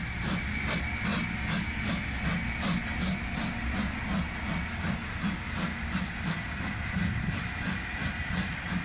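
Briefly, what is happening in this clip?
Steam locomotive pulling away under power, its exhaust beating in a steady chuff-chuff that quickens as the train gathers speed.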